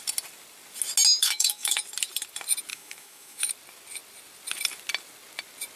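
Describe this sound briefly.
Screwdriver clicking and scraping against the metal of a die-cast toy, levering open the pinched jaws that hold its rear axle. Light metallic clicks and scratches come in uneven bursts.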